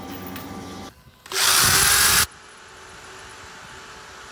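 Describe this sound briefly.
Drill press bit cutting into a steel knife tang.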